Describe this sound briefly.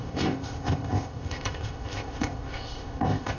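Water running and splashing as someone washes by hand in a basin on a bathtub, with sharp knocks and splashes from handling.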